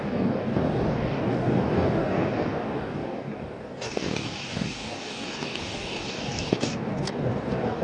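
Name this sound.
ocean waves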